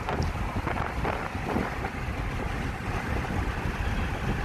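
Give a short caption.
Road and engine rumble inside a moving car's cabin, steady and low.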